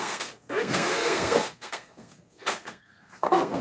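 Zipper on a fabric tackle backpack being pulled open in one rasp about a second long, then a few short rustles and knocks as the bag is handled.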